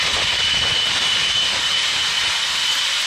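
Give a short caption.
Boeing 777's twin GE90 turbofan engines at taxi power as the jet rolls past: a steady rushing hiss with a high whining tone.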